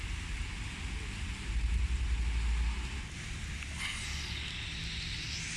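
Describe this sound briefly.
Steady hiss of water and traffic on a flooded street.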